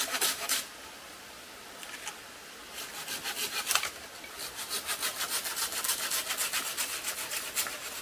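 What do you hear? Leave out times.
Hand saw cutting wood in five runs of quick back-and-forth strokes with short pauses between them.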